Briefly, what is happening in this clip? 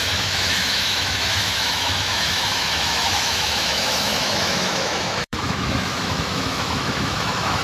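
Passenger trains rolling past on electrified double track.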